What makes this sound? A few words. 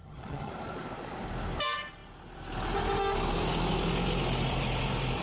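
bus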